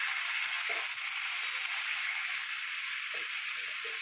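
Freshly added chopped tomatoes sizzling in hot oil in a steel kadhai, a steady frying hiss, with a few faint scrapes of the steel spatula against the pan.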